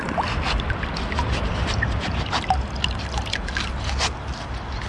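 Shallow river water trickling and splashing around a gloved hand as it lifts an old glass bottle from the riverbed, with scattered small drips and ticks over a low rumble.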